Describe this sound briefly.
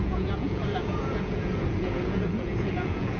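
Car driving, heard from inside the cabin.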